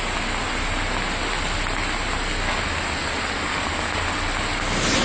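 Steady rushing noise of floodwater flowing through a flooded street. About five seconds in it gives way to a much louder, fuller rushing of a fast, swollen flood torrent.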